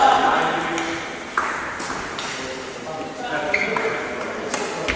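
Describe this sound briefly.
Badminton rally: repeated sharp strikes of rackets on a shuttlecock, with shoes squeaking on a wooden sports-hall floor, echoing in a large hall.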